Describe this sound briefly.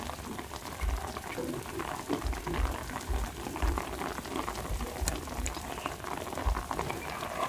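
Light rain falling in a steady fine patter, with intermittent low rumbles.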